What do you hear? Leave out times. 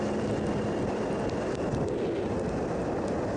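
Wind rushing over the microphone of a 2007 Triumph Sprint ST 1050 at road speed, with the bike's three-cylinder engine running steadily underneath.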